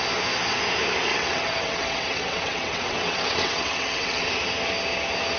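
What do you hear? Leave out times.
Hoover React Powered Reach upright vacuum cleaner running steadily as it is pushed over a tile floor: an even suction rush with a thin, steady high whine above it.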